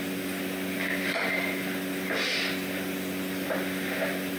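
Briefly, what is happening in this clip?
Scattered light knocks and clatter of cat food bowls and a plastic toy being handled on the floor.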